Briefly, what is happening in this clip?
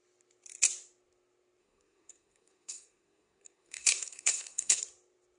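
Stickerless 3x3 speed cube being turned by hand: quick plastic clicks and rattles as its layers are twisted, in short irregular runs of moves with brief pauses between.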